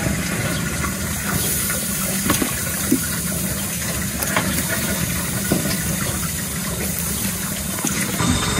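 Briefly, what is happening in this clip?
Marinated meat sizzling steadily on a wire grate over hot charcoal, with a few sharp pops.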